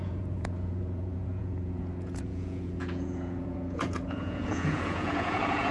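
Small bench milling machine running with a steady hum and a few light clicks, its motor noise swelling and growing louder from about four and a half seconds in as the spindle is brought up to speed.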